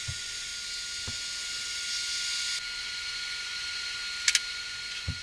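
Steady hiss with a faint high whine, over which small wood pieces and tools are handled on a workbench: a few soft knocks and a sharp double clack just before four and a half seconds in.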